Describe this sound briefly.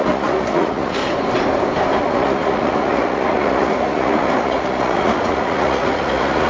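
Osaka Metro 21 series subway train running in the tunnel, heard from on board: steady wheel and running noise.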